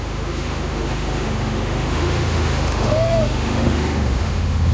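Can-Am Defender side-by-side's engine running steadily at low revs, with wind noise on the microphone.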